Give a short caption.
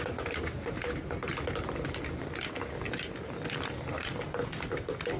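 Wooden kite-string spool (lattai) spinning as thread is wound on, making a rapid, irregular clicking and rattling with a faint steady hum under it.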